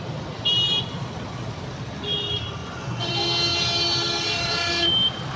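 Road traffic with vehicle horns: two short toots, then a long horn blast lasting about two seconds, over the steady rumble of engines and tyres on a wet road.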